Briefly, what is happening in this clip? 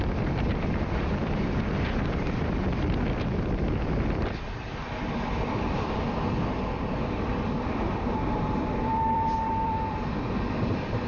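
Steady rumble and rush of a moving passenger train, with wind on the microphone.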